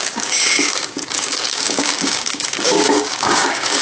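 Clear plastic bag crinkling and rustling as hands open it and work a plastic model-kit part free inside it, loudest a little past two and a half seconds in.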